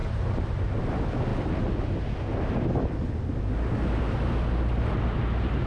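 Subaru Outback fording a shallow river: water rushing and splashing around the wheels and body over the low, steady rumble of the engine, with wind buffeting the microphone.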